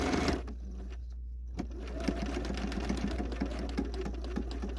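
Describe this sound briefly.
Bernina 130 sewing machine stitching a denim jeans hem in short, slow runs through the thick folded seam.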